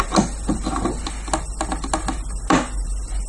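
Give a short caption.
Irregular light clicks and taps of a loom hook against the plastic pegs and rubber bands of a rubber-band loom as bands are looped over, over a low steady hum.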